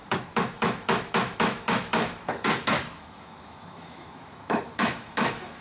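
Hammer driving a nail into a wooden porch column: a quick run of about eleven strikes at roughly four a second, a pause, then three more strikes.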